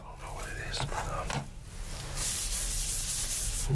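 Hands in medical gloves rubbing together close to the microphone. It opens with a few sharp clicks, and from a little past halfway comes a fast, scratchy rubbing.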